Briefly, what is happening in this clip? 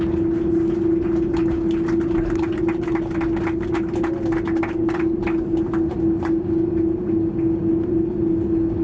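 Cabin noise of an Airbus A330-200 taxiing after landing: a steady hum carrying one constant tone.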